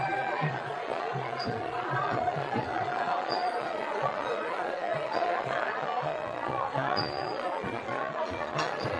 เชียงใหม่, Thailand (Khong dance dinner) 2
Khong dance dinner in Old culture center, Chiang Mai; 26, Jan, 2010
จังหวัดเชียงใหม่, ราชอาณาจักรไทย